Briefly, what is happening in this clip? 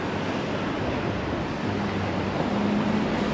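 Steady city street noise.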